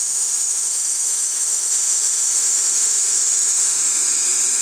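Electric drill running at a steady speed as its twist bit cuts through a metal plate, the motor's whine mixed with a high, steady cutting screech.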